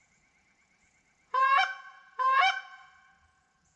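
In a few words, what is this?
honk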